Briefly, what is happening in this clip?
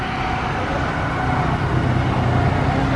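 Low, steady engine hum of a motor vehicle, growing slowly louder.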